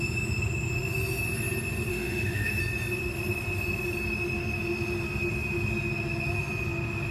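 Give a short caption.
Wheels of empty coal hopper cars squealing as they roll through a sharp curve, several held high-pitched squeal tones that come and go over a steady low rumble of wheels on rail. The squeal is flange squeal from the tight radius of the curve.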